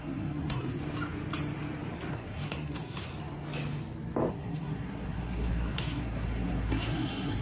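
Wooden chopsticks clinking and scraping against a small ceramic rice bowl while rice is eaten from it, with a few sharp clinks, one briefly ringing about four and a half seconds in. A steady low hum runs underneath.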